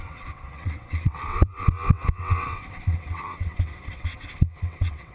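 A small peewee dirt bike engine running on a sandy trail, its pitch rising and falling as the throttle is worked, about a second and a half to two and a half seconds in most strongly. Low knocks from bumps and wind buffet the microphone on the bike.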